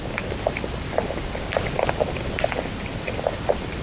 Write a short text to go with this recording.
The minuscule life of a pond, recorded with a contact microphone, buried directly into the silt. Small animals are moving, diging, eating.